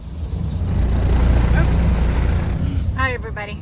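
Steady low rumble of road and engine noise inside a slowly moving car, building up over the first second; a woman starts talking near the end.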